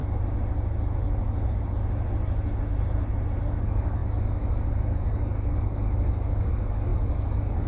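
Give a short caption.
Steady low rumble of railway-station background noise.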